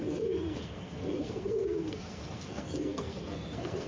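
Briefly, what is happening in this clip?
Domestic pigeons cooing over and over, a low coo in short phrases that rise and fall, one after another.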